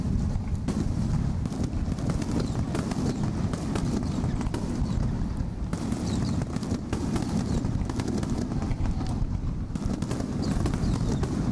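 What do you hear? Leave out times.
Aerial fireworks bursting in a dense, rapid-fire barrage, the booms overlapping into an unbroken rumble with no pause between shells.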